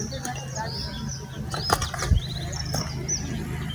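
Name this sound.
bird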